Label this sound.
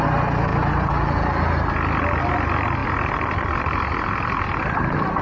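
wind noise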